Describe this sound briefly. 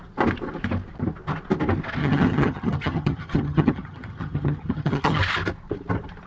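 Hand-scrubbing dishes with silicone scrubbing gloves in a stainless-steel sink: rubbing and scraping on a plate and a steel bowl, with irregular knocks and clinks of dishware against the sink.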